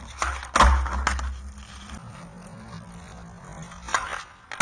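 Skateboard rolling on concrete, then the board cracking sharply against the ground about a second in, the loudest sound, with a lighter clack just after. Near the end the board smacks the concrete again with a clatter during a hospital flip.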